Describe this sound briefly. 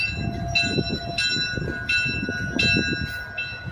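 Diesel switcher locomotive running and drawing slowly closer.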